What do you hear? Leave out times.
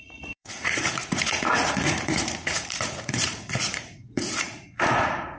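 Broken slate pencil pieces clattering and clicking against each other and a plastic tub as they are handled, in bursts of sharp knocks with short pauses.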